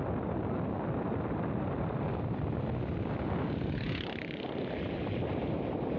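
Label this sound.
wind noise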